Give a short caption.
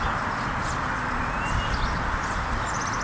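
Outdoor ambience: many small birds chirping in quick, scattered short notes over a steady background hiss.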